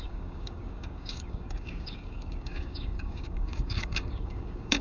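Small scattered clicks of a screwdriver prying at the ignition control module's wiring plug, with one sharper click near the end, over a steady low outdoor rumble.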